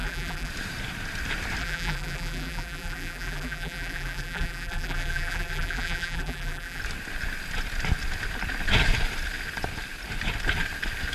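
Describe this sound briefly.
Mountain bike descending a dirt trail at speed: tyres rolling over dirt, the bike rattling, and sharp knocks over bumps now and then.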